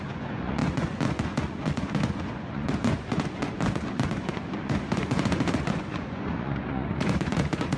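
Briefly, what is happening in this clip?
Aerial fireworks shells bursting in quick succession.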